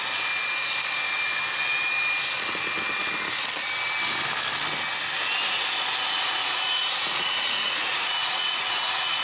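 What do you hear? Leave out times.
Electric hand mixer running, its twin beaters whisking a spiced, creamed cookie batter in a plastic bowl.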